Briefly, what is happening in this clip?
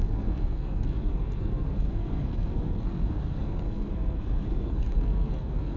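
Steady low rumble of a moving car, road and engine noise heard from inside the cabin.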